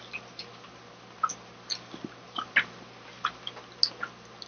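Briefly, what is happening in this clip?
Close-miked chewing of a mouthful of fish, rice and broccoli: a scatter of soft wet smacks and clicks, with a few quieter pauses between bites.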